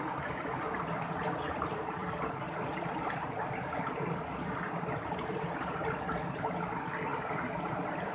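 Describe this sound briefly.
Shallow mountain stream running over rocks and small cascades: a steady rush of water with gurgling and splashing, unchanging throughout.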